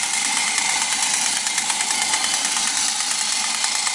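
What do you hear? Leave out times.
A 1960s tin battery-operated toy helicopter running: its small electric motor and gears whir and rattle steadily while the rotor spins.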